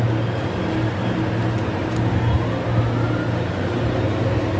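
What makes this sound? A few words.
background hum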